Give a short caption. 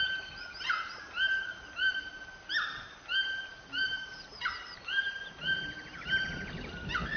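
Toucan calls from the Ramphastos group in a rainforest recording.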